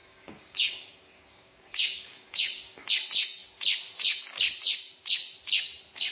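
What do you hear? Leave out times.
Two-month-old weaver fledgling (burung manyar) calling.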